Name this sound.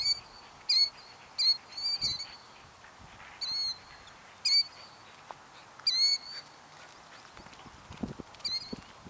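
bird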